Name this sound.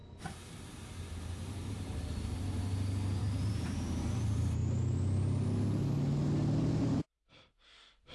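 train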